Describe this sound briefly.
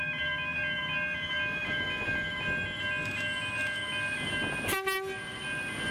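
V/Line Vlocity diesel multiple unit running express through the station at speed. A high whine rises as it approaches.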